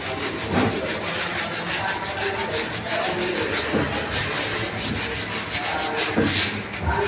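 Continuous rasping and rubbing as a curtain is worked along its rod at the top of a stepladder, with a few light knocks.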